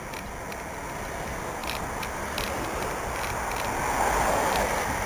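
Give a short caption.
Steady road noise and passing urban traffic heard from a moving bicycle.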